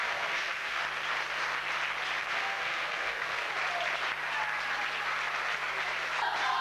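A crowd clapping steadily, with voices calling out over the applause. The voices grow louder near the end.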